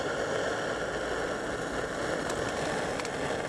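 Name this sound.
gas stove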